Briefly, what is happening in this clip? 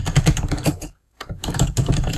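Computer keyboard typing.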